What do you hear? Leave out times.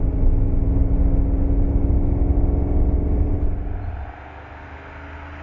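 Maserati Khamsin's 4.9-litre V8 under acceleration, heard from outside the car's body: the pitch climbs as the revs rise.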